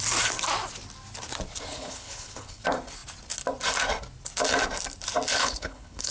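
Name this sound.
food preparation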